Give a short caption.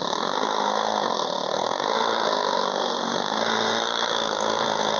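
Dirt bike engine revving on a muddy trail, its pitch rising and falling repeatedly as the throttle is worked.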